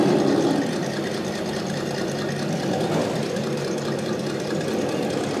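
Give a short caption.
Radio-controlled scale crawler trucks running as they crawl up log steps.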